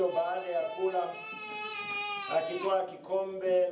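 A young child crying in long wails, one cry held steady for about a second and a half before breaking into shorter sobs.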